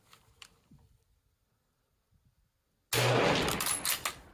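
A single rifle shot about three seconds in: a sudden loud report that rings on for about a second, followed by a few sharp clicks. Before it, faint clicks as the rifle's bolt is handled in the first second.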